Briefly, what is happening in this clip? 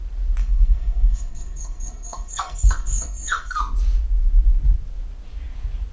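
Cockapoo puppy whimpering.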